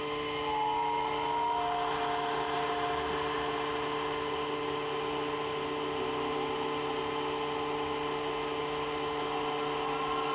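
A steady whining hum from the running projector, with a few faint eerie tones about a second or two in. Near the end, a soft choir-like chord from the Halloween ghost effect's soundtrack starts, played through the projector's built-in speaker.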